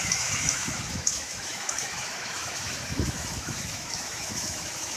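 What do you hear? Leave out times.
Heavy rain pouring steadily onto a flooded street.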